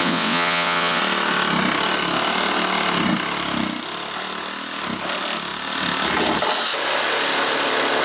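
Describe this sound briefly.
Loud, dense buzzing of a mass of honey bees close to the microphone as the hive is worked.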